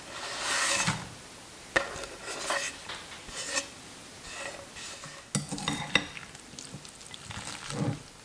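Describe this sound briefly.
Chopsticks stirring marinating sliced lamb in a glass bowl: faint, irregular taps and clinks of the chopsticks on the glass, with short scraping swishes as the meat is turned.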